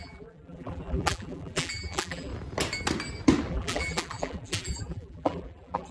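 Suppressed SIG Sauer semi-automatic carbine firing a quick, unevenly spaced string of about fifteen shots, with struck steel targets ringing briefly after several hits.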